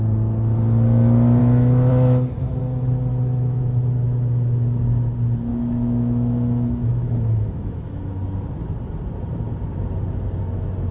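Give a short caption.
Honda Civic Type R FK8's turbocharged 2.0-litre four-cylinder, tuned to about 400 wheel horsepower, driven hard.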